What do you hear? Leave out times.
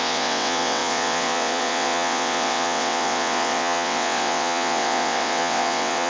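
A 24-inch Kindt-Collins Master disc sander, Model C, running steadily.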